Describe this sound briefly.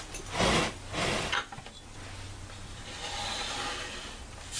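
Handling noises from a small die-cast model airliner and its stand: a few sharp clicks and knocks.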